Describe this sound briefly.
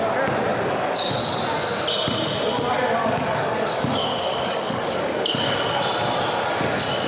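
Indoor basketball game in a large, echoing gym: players' voices overlapping.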